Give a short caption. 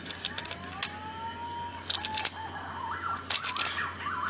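Scattered sharp metal clicks and clacks from the adjustable pliers head of a Gerber Dual Force multi-tool as it is adjusted and clamped on a hex bolt head. Behind them runs a steady, high pulsing chirp.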